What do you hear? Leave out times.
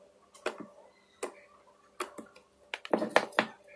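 Irregular sharp clicks and light knocks of small hard objects being handled.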